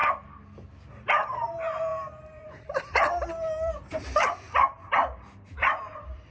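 A man imitating a dog: several short barks, with two drawn-out howls held on a steady pitch, one about a second in and one about two and a half seconds in.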